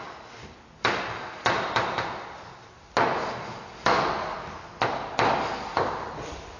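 Chalk knocking and stroking on a blackboard as equations are written: about a dozen sharp taps, roughly one or two a second, each trailing off in the classroom's echo.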